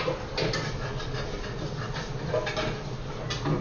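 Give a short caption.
Light kitchen clatter.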